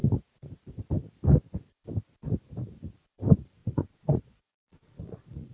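Muffled, irregular thumps and rubbing, several a second, from a phone being handled close to its microphone, heard through a video call.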